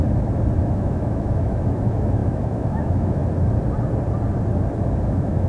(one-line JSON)
{"title": "Crescent Heights, Calgary, AB, Canada - thing that was on a wall", "date": "2015-12-08 03:40:00", "description": "In the desperate search for things that buzzed or created its own ambient noise, I found a weird box on a wall. Annnnd this was the weird box. I used a glove as a wind sock but I think it worked pretty okay\nZoom H4N Recorder", "latitude": "51.05", "longitude": "-114.05", "altitude": "1051", "timezone": "America/Edmonton"}